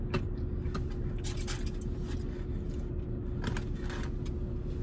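Plastic forks and takeout containers clicking and rustling a few times, over the car's steady low hum inside the cabin.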